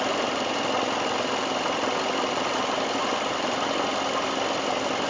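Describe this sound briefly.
Chevrolet HHR's Ecotec four-cylinder engine idling steadily with the cooling system open, left running so trapped air purges out of the coolant after a drain and refill.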